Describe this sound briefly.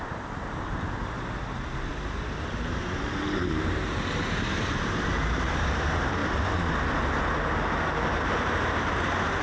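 Road traffic passing at a junction.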